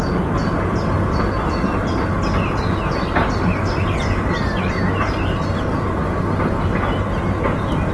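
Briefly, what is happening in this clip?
Small songbirds chirping in quick high series, over and over, above a steady low hum.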